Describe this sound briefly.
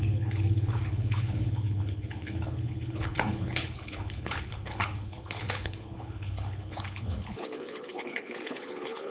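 Rottweiler eating moistened dry kibble from a stainless steel bowl: irregular crunching and wet lapping, with pellets clicking against the metal.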